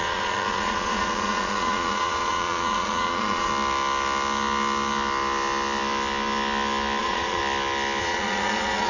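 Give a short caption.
Cordless electric hair clipper running with a steady buzz as it blends a fade on the back of the neck.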